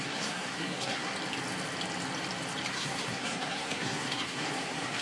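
Breadcrumbed chicken pieces deep-frying in hot oil on high heat, a steady sizzle with many small pops and crackles.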